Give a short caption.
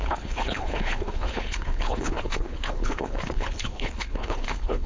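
Close-miked eating of saucy stir-fried noodles: continuous wet chewing and clicky mouth smacks, with several louder slurps of noodle strands spread through, over a steady low hum.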